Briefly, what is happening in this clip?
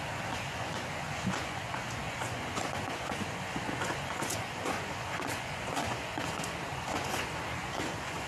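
Footsteps of boots on snow-covered logs and snowy ground: slow, uneven steps, each a soft crunch or knock.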